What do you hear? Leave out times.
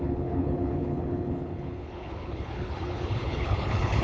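JNR-type 115-series electric multiple unit humming steadily while standing at a platform.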